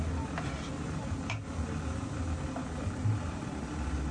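A few sharp knife taps chopping tomatoes on a wooden block, the loudest about one and a half seconds in. Under them, steady sizzling of pav bhaji cooking on a large flat iron griddle (tava).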